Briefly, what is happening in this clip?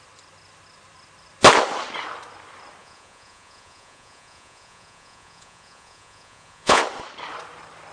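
Smith & Wesson Model 65 revolver firing .38 Special 158-grain lead rounds in slow aimed fire.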